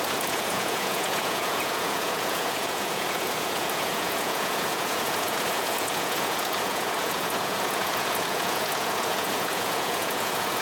Soundscapes > Other
A short recording of a rain shower from a semi open window in my flat.